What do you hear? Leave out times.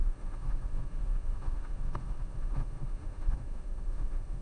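Bicycle rolling over a loose gravel track, heard from a helmet-mounted camera: a steady low rumble with frequent sharp clicks and rattles from stones and bumps.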